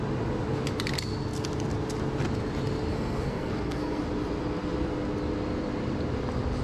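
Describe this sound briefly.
Steady hum of running kitchen machinery.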